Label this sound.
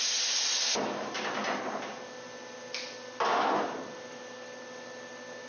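MIG welder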